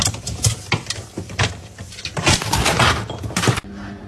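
Clattering and knocking of refrigerator shelves and packages, with rustling, as a cat is handled and pulled out of a fridge; the clatter is densest near the end and stops abruptly, leaving a quiet low hum.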